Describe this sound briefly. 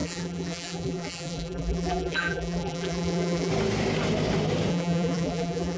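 Pot of pork broth boiling under a glass lid.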